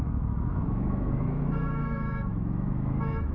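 Aprilia RS 457 parallel-twin engine running at low speed in traffic, its pitch easing as the bike slows. A vehicle horn honks twice: a longer blast about one and a half seconds in and a short one near the end.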